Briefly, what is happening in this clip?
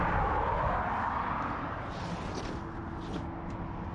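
Road traffic going by: two vehicles pass.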